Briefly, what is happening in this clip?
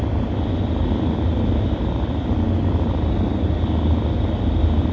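Domestic cat purring steadily and close up during nursing, a continuous low rumble.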